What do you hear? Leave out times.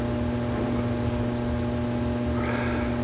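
Low, steady electrical hum with faint hiss from the lectern microphone and sound system during a pause in speech.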